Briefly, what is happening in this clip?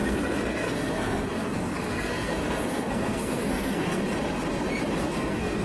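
Freight cars of a long mixed train (tank cars, autoracks, covered hoppers) rolling steadily past close by: a loud continuous rumble of wheels on rail with repeated clickety-clack from the wheels crossing rail joints.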